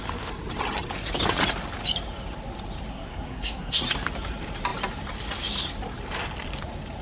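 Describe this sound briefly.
Dry leaves and twigs rustling and crackling in a string of short, irregular bursts, the sound of movement through dry brush and leaf litter.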